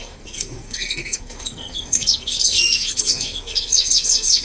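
Caged finches chirping and twittering, with quick runs of high notes coming in several bursts.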